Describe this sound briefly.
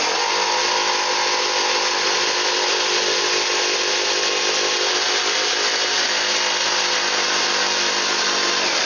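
Electric jigsaw cutting a plywood board, its motor running steadily under load.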